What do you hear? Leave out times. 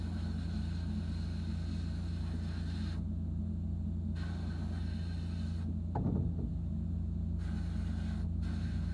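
Abrasive blast cabinet in use on a small toy truck part: a steady low hum.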